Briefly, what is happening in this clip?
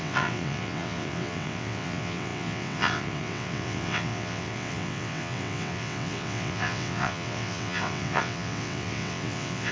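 Small shrimp sizzling in oil in a nonstick wok, stirred with a wooden spatula that knocks and scrapes against the pan.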